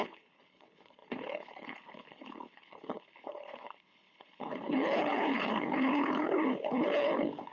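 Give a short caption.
Police two-way radio transmission from the 1963 Dallas Police Department Channel 2 Dictabelt recording, played back at half speed so the voice comes out slow, deep and growling. A few clicks and fainter radio noise come first.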